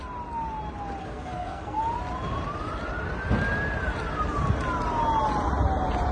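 Emergency vehicle siren in a slow wail, its pitch falling and rising about every two seconds, growing louder as it approaches, over low traffic rumble.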